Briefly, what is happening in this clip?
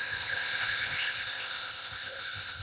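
Potato fingers deep-frying in hot oil in a pot: a steady sizzle of bubbling oil.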